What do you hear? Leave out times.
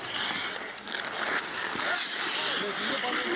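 Ice hockey play on an outdoor rink: skate blades scraping and carving the ice, with scattered clacks of sticks and puck, and players shouting.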